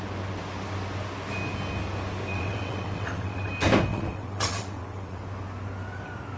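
E235-series electric train's sliding doors closing. A high, broken door-closing tone sounds, then the doors shut with a loud thud about three and a half seconds in and a sharp clunk a moment later, which the uploader takes for the door lock engaging. The stationary train's steady low hum runs underneath.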